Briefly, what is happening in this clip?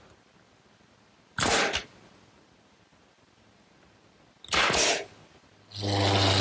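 Pneumatic brad nailer firing.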